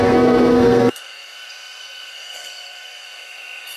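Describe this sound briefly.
Ridgid JP0610 benchtop jointer running loud, its motor whine over the rushing noise of the cutterhead knives planing a cupped board flat.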